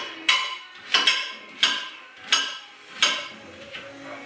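Kitchen knife chopping raw pumpkin into chunks, the blade striking the cutting board in a series of sharp chops about every half second to three-quarters of a second, the last one about three seconds in.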